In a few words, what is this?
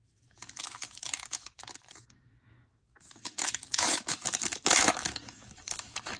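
card pack wrapper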